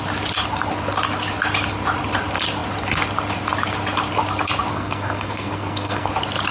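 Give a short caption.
Close-miked wet mouth sounds of eating spicy braised sea snails: a steady stream of small wet clicks and smacks from sucking and chewing the snail meat.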